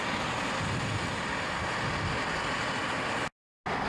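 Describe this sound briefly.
Great Western Railway Networker Turbo diesel multiple unit running as it approaches, a steady engine and rail noise under irregular wind buffeting on the microphone.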